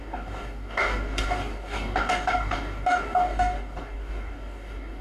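A wooden spatula knocking and scraping against a metal frying pan as fried onions and carrots are scraped out of it into a pot of soup. The pan gives a quick run of knocks with a short ring, which stops about four seconds in.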